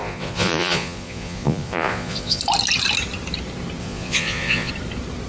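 Milk being poured from a plastic jug into a cup: a few short splashes and a trickle of drips.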